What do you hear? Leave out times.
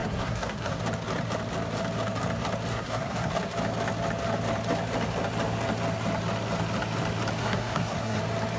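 Yanmar Ke-2 compact tractor's diesel engine running steadily under load while its rear rotavator churns through soil.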